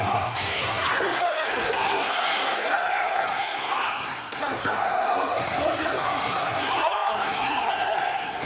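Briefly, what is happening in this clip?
A basketball being dribbled on a hardwood court, with players' and spectators' voices, all echoing in a large gym.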